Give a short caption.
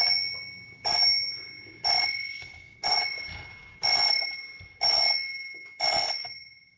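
Bell alarm of a Seiko QHK054 alarm clock ringing.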